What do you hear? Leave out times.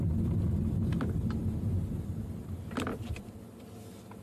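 Road noise inside a moving car on a wet road.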